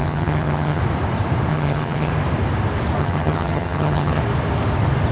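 Forest ambience: a steady low rumble and hiss with faint, short, high bird chirps now and then.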